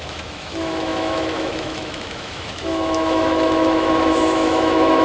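Air horn of an approaching CSX intermodal train's locomotive sounding a steady multi-note chord, heard from inside a car. One long blast starts about half a second in and fades, and a louder blast begins about two and a half seconds in and holds on.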